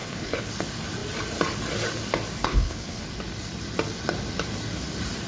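Spoon stirring a sauté of salmon, tomato and onion in a metal pot over a steady sizzle, knocking and scraping against the pot about ten times at uneven intervals.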